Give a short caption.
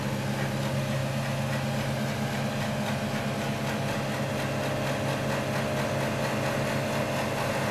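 CAT 277C compact track loader's diesel engine running steadily while it pushes a front-mounted grader blade through loose soil, growing gradually louder as the machine comes closer.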